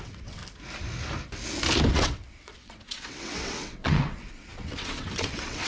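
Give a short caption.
Demolition of a wall section: irregular knocks, thuds and cracking as material is struck and pried out, with scraping in between.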